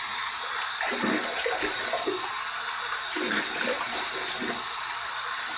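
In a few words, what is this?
water tap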